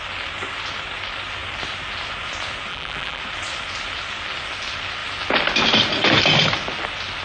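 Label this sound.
laughter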